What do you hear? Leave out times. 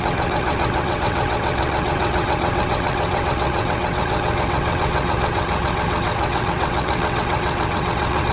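Rear-mounted Cummins 8.3-litre inline-six diesel of a Blue Bird TC2000 school bus just after a cold start.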